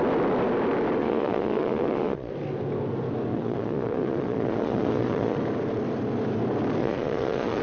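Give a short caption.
A massed field of 500cc-class racing motorcycles roaring away at full throttle, a dense, continuous engine drone.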